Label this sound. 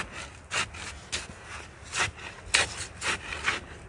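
concrete mixing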